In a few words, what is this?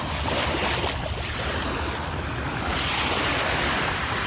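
ocean waves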